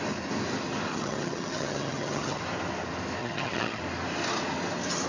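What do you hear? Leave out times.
Freight train cars rolling past close by: a steady rumble of steel wheels on rail with clickety-clack over the joints and a few brief sharp high-pitched wheel sounds.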